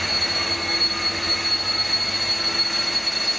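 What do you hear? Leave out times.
Freight train of box wagons hauled by a Class 66 diesel locomotive rolling past through a curve, a steady noise of wheels on rail with a thin, steady, high-pitched wheel squeal.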